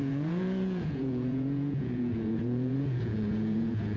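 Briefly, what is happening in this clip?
Snowmobile engine revving under the rider's throttle, its pitch climbing and dropping over and over as the sled accelerates and eases off.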